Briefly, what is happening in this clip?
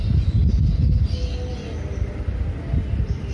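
Outdoor ambience: small birds chirping now and then.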